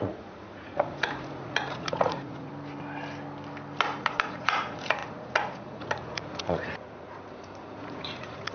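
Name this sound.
spoon stirring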